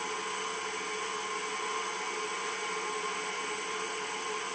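KitchenAid tilt-head stand mixer running steadily, its beater mixing cupcake batter in a glass bowl: an even motor whir with a constant hum.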